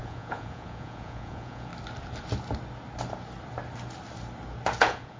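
Hands and a metal spatula tool working sculpting wax on a board: scattered small taps and knocks, with a louder clatter of clicks about four and a half seconds in. A steady low hum lies underneath.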